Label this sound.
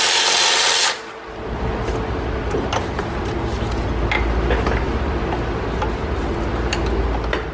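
power tool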